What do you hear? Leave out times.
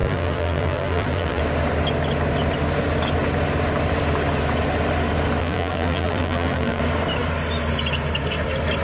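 Heavy diesel earthmoving machinery running steadily.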